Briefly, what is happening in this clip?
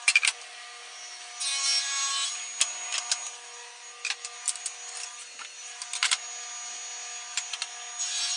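Table saw spinning a thin-kerf 7-1/4-inch circular saw ripping blade, cutting boards in several passes. A steady motor and blade whine rises as the blade bites into the wood.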